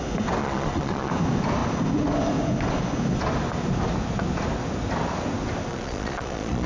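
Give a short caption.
Hoofbeats of a horse cantering on sand arena footing: a soft, uneven run of muffled thuds with occasional sharper clicks.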